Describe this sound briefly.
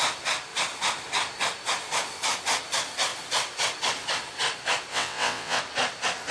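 Cumbres & Toltec narrow-gauge steam locomotive working hard, its exhaust chuffing in a quick, steady rhythm.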